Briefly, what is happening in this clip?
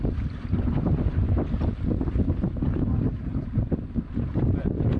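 Strong wind buffeting the microphone in uneven gusts, over choppy sea water slapping against a small boat's hull.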